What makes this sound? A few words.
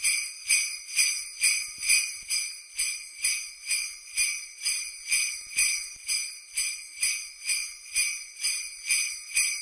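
sleigh bells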